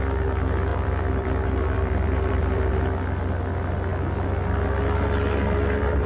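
Paramotor engine and propeller running steadily in flight, an even droning hum, with wind rumble on the microphone that grows louder near the end.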